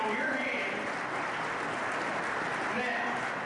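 Audience applauding steadily in a large room, with voices talking over the clapping.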